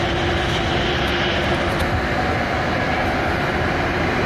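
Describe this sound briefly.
Vintage Ezh3-type metro train standing at the platform.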